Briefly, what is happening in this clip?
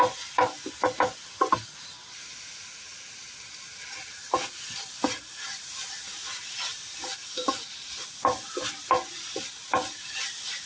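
A spoon stirring fried spinach and spices in an aluminium pot, knocking and scraping against the pot's sides in irregular taps over a faint sizzle of frying.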